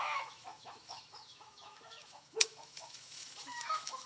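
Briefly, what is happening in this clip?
Chickens clucking on and off.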